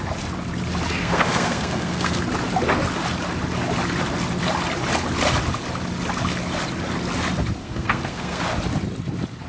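Sailing catamaran's bow hull cutting through the sea: water swishing and splashing along the hull, with wind buffeting the microphone. A low steady hum runs underneath until about seven and a half seconds in.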